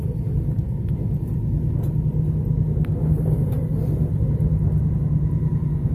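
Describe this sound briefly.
Steady low rumble inside the passenger car of a Lastochka (Siemens Desiro RUS) electric train running at speed, with a few faint clicks.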